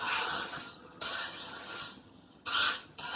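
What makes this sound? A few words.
trowel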